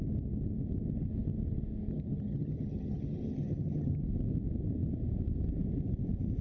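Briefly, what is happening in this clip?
Boat's outboard motor running hard, with water churning and rushing at the stern.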